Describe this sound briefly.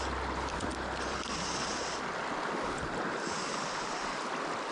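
Steady rush of river current, faint.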